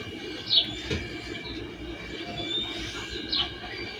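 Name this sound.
bird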